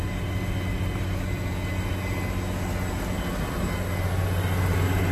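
Case Steiger 9380 Quad Track tractor's diesel engine running steadily under way, heard from inside the cab as a low drone. The drone dips briefly about four seconds in, then comes back a little louder.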